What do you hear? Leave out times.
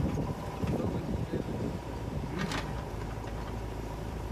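Diesel engine of a JCB 3DX backhoe loader running as it digs and loads mud, with a few sharp knocks.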